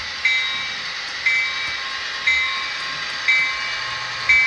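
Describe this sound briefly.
Model freight train cars rolling past on the track with a steady rushing rumble.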